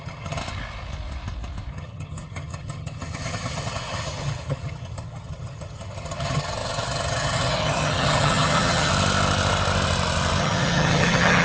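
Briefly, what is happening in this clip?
Paramotor engine and propeller idling with a low, uneven rattle.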